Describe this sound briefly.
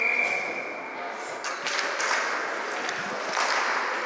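Ice hockey play in an echoing indoor rink.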